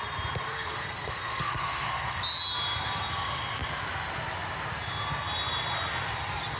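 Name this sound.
volleyball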